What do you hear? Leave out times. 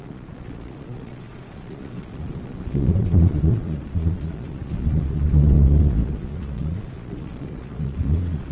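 Steady rain falling, with two long rolls of low thunder.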